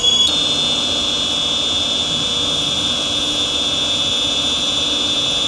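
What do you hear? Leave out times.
DJI Avata 2 FPV drone's motors and propellers starting up on the ground.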